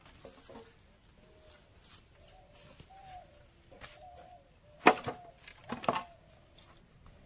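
Cut green bamboo poles knocking against each other, two sharp knocks about a second apart past the middle, as the bundle of poles is handled. Faint bird calls sound in the background.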